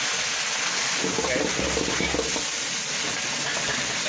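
Leafy greens sizzling as they are stir-fried in a hot wok over a gas burner, with a metal spatula scraping and turning them.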